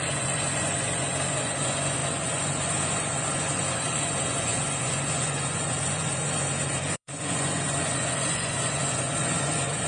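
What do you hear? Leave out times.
Claas Crop Tiger 30 Terra Trac tracked combine harvester running steadily while cutting rice.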